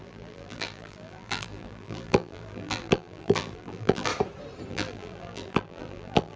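Heavy butcher's cleaver chopping beef on a wooden log chopping block: about a dozen sharp, separate strikes at an uneven pace, roughly one or two a second.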